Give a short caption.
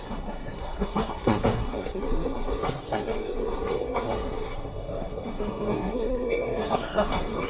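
Interior running sound of a JR West 223 series 2500-subseries electric train accelerating away from a station. The traction motors' whine rises steadily in pitch as the running noise grows louder, with scattered clacks from the wheels over the rails.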